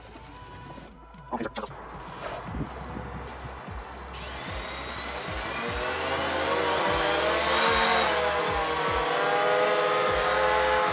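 DJI Phantom FC40 quadcopter's four brushless motors and propellers spinning up: a rising whine starting about four seconds in, growing louder and settling into a steady whir of several tones.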